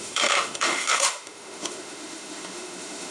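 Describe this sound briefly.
Wooden spoon knocking and scraping against a nonstick frying pan of cooked stir-fry, with the pan itself clattering as it is handled, in irregular bursts of a few knocks at a time.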